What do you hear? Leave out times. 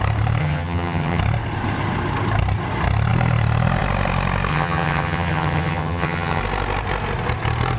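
Ford farm tractor's diesel engine running close by as it pushes dirt with its front blade, the engine note rising and falling with the load, with scattered knocks and clanks from the blade and implement.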